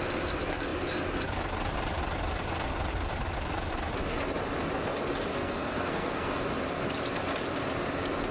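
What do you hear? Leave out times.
Sugar beet cleaner-loader at work: its engine running with the steady rattle of the chain conveyor carrying beets up the boom and dropping them into a truck's tipper trailer.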